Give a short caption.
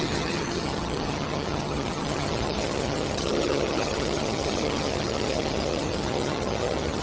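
Fast-flowing floodwater rushing and churning through white-water rapids, a steady noise of turbulent water.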